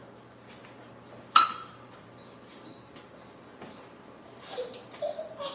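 A metal measuring cup knocks once against a stainless steel mixing bowl a little under one and a half seconds in, a sharp clink that rings briefly.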